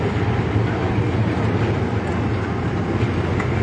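Tracked excavator's diesel engine running steadily close by.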